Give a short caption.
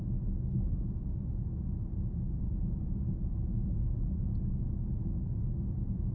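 Inside the cabin of a BMW 750d xDrive on the move: a steady low rumble of its quad-turbo diesel straight-six and the tyres on the road.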